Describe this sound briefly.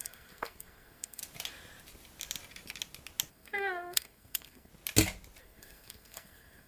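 Clicks, taps and knocks from toys being handled.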